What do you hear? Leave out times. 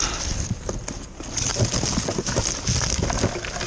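Rope-ascending gear in use: a hand ascender on the climbing rope, with carabiners and hardware clinking and the rope rustling, in uneven repeated strokes as the climber moves up.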